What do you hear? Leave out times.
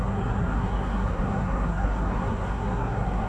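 Large diesel engines of a Hitachi EX2600 mining excavator and haul trucks running steadily, their pitch rising and falling as the machines work.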